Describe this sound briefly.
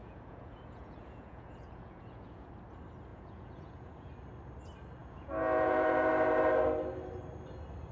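A low steady rumble.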